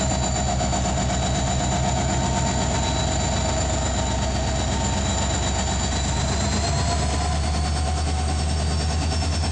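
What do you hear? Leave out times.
WDP4 diesel locomotive's EMD two-stroke engine working under power as the train pulls away from the platform: a steady deep engine hum with a high whine that steps up in pitch several times as the throttle is opened.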